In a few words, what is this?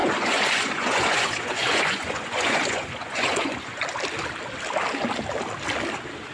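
rain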